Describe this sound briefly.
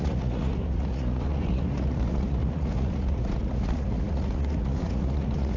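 A boat's engine running steadily under way, with wind rumbling on the microphone.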